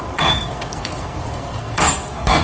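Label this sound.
hammer on anvil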